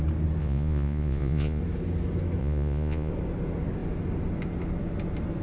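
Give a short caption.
Steady low engine and road rumble of a car heard from inside the cabin while driving, with a few faint ticks.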